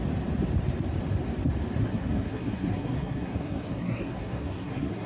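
Low, steady rumble of the receding freight train mixed with wind noise on the microphone. The crossing gates rise without a bell, and a single sharp click comes near the end.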